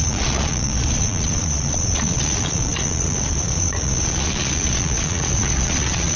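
Insects buzzing in one steady, unbroken high-pitched tone, with scattered crackles and snaps of dry leaf litter and twigs as a person steps and works among them.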